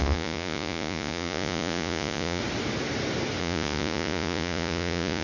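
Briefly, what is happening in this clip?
Steady rush of a fast river running over rocky rapids.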